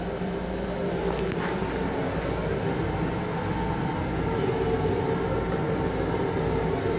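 Steady hum and rumble of a Long Island Rail Road M7 railcar heard from inside its small restroom, with a few light clicks near the end.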